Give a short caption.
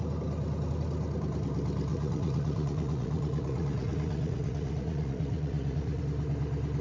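GM 6.0-litre L96 V8 engine running on a test stand.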